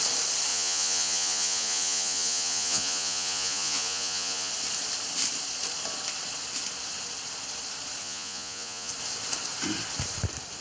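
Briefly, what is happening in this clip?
Spice paste and chopped meat sizzling loudly in a hot oiled wok, with a spatula scraping and stirring.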